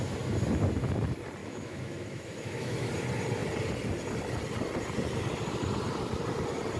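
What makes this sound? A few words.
vehicle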